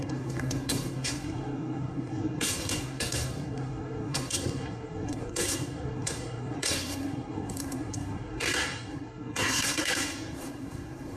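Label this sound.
utensils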